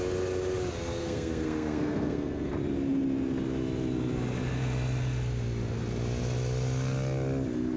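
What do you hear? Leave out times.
Husqvarna FS450's 450 cc single-cylinder four-stroke engine running hard. Its revs climb and fall again and again as the bike accelerates down straights and slows into corners.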